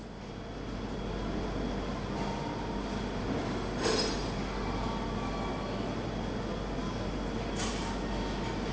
berlin, hermannplatz: warenhaus, lebensmittelabteilung - the city, the country & me: food hall at karstadt department store
the city, the country & me: may 13, 2008